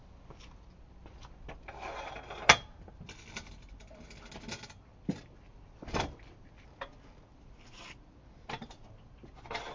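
Scattered footsteps, clicks and metal knocks as a motorcycle is handled and levered up onto an ABBA lift stand, with one sharp knock about two and a half seconds in louder than the rest.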